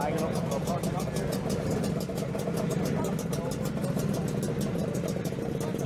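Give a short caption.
Several Vespa scooter engines running at idle, a steady low drone with a rapid, even ticking, under the chatter of a crowd.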